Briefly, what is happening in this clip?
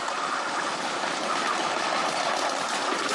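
Miniature railway train running along its track: a steady rumble of wheels on rail with frequent sharp clicks as the wheels pass over rail joints.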